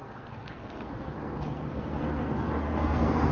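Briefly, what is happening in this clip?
A car passing by on a narrow, rough road.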